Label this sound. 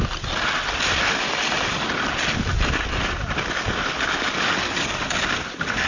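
skis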